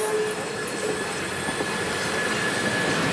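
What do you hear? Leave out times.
Heritage passenger coaches of a steam excursion train rolling past close by: steady wheel-on-rail noise with thin squealing tones and some clickety-clack over the rail joints.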